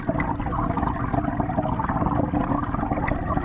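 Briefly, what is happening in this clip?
Steady rush of moving water in a 55-gallon home aquarium, heard from inside the tank, with no breaks or changes in level.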